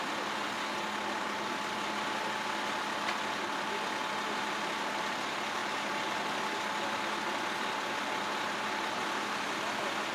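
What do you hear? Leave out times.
Large engine running steadily, a constant whine over an even hiss, unchanging throughout.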